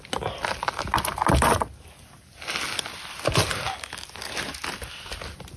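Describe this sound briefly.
Close handling noises.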